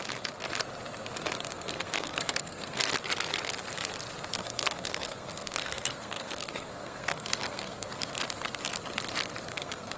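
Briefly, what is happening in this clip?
Plastic and foil food packets crinkling and rustling as they are handled and opened, in many sharp crackles.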